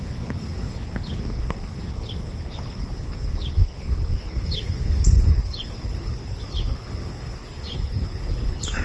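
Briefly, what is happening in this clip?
Outdoor insect chorus.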